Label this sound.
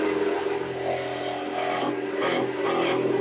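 power saw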